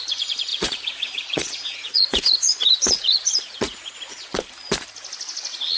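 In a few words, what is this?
footsteps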